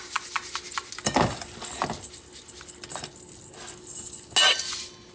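Rapid light clicks as salt is added over cube steak in a stainless steel bowl, followed by a few louder knocks and clinks of kitchen containers and the bowl, the loudest about four and a half seconds in.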